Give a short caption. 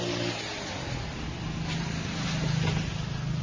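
A motor vehicle's engine running.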